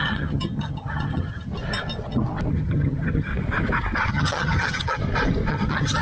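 Nova Scotia duck tolling retriever panting in quick, rhythmic breaths, growing louder about halfway through, with a few low thumps near the end.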